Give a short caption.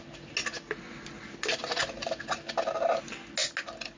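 Hard 3D-printed plastic parts of a sheet-film developing tank clicking and knocking against each other as they are handled and pushed together, in a string of short irregular knocks.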